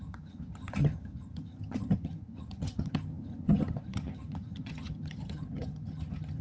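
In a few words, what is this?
kitten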